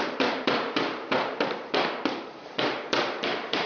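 A quick series of about a dozen sharp cracks or knocks over a few seconds, each followed by a short echo in a bare, empty room.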